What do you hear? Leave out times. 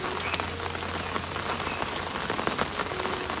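Steady light rain falling on an umbrella and garden leaves, with scattered single drop ticks.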